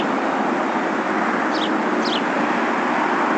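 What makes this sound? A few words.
bird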